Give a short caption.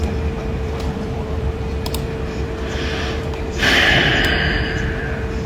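Scattered mouse clicks as lines are drawn on a chart, over a faint steady hum.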